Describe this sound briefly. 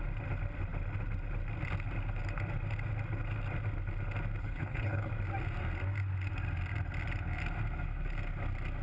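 Rotax 503 two-cylinder two-stroke engine of a Hy-Tek Hurricane 103 ultralight running steadily at taxi power, its propeller turning.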